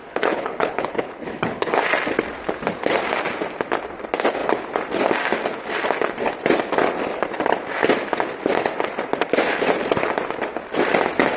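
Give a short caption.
Many fireworks and firecrackers going off across a town at once: a dense, unbroken crackle of bangs and pops, with sharper, louder cracks standing out here and there.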